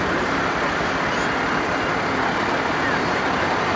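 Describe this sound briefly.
A motor vehicle's engine running steadily at low speed, with faint voices around it.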